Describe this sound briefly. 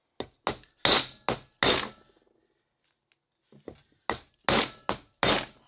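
Hammer striking a wooden block laid on a bronze Sherwood raw water pump, driving the new shaft and bearings into the pump body.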